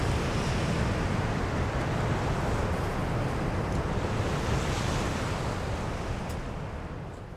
Ploumanach beach - Ploumanac'h beach at Night
La plage de Ploumanac'h la nuit, la vagues sont douces ici mais plus loin la mer est agitée.
Ploumanach beach at Night, soft waves and heavy rumble from the sea & wind.
/Oktava mk012 ORTF & SD mixpre & Zoom h4n
Perros-Guirec, France